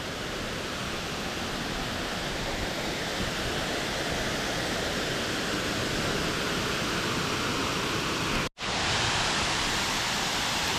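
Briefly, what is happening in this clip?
Steady rushing noise that grows gradually louder.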